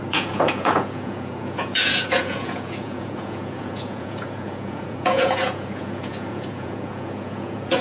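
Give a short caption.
Metal ladle clinking and scraping against a large aluminium stockpot and small glass jars while duck meat in fat is ladled into the jars.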